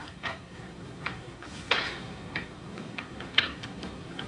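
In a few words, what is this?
mahjong tiles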